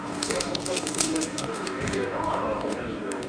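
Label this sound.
plastic bag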